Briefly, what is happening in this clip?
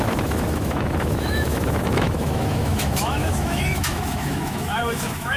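Lifted VW Baja Bug driven off-road over a rocky gravel trail: the engine is running under way.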